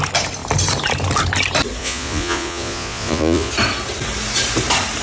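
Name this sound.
frying pork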